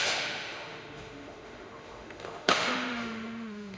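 Two sharp clashes of sword-and-buckler sparring weapons, one at the start and a louder one about two and a half seconds later, each ringing on in the echo of a large hall.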